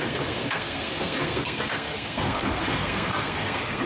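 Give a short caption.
A 3–6 mm wire mesh welding machine running in production: a steady rhythm of sharp clanks as it cycles through its weld strokes.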